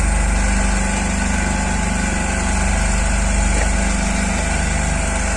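Fishing boat's engine running steadily at idle, an even low hum that holds one pitch.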